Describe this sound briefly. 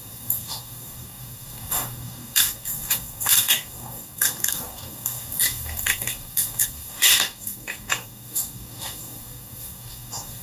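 Scattered sharp clicks and light knocks of handling: a plastic fishing-line spool being turned and fitted on a metal spooler spindle, with small metal washers and nuts picked up from a wooden tabletop.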